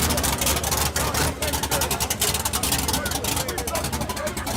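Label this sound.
car engine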